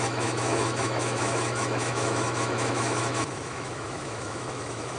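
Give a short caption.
Metal lathe turning a diesel cylinder head as the cutting tool faces its surface.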